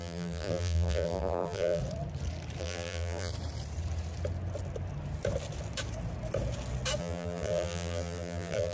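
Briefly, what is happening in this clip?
A cleaver chopping a sugarcane stalk into sections on a round wooden chopping block.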